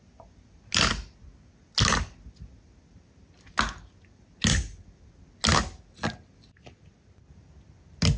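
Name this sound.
slime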